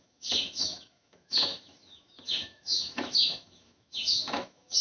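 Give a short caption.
A hand screwdriver works loose the screws holding the old bubble visor on a Bajaj Pulsar 220F's front fairing, making short high squeaks and clicks in quick, irregular succession.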